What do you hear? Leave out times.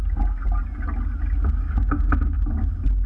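Rowing shell under way with its crew rowing: a steady low rumble of water and wind on the boat-mounted camera, overlaid with irregular clicks and knocks from the oars working in their gates.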